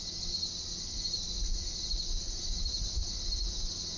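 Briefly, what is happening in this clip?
Crickets chirping in a steady, fast-pulsing night chorus.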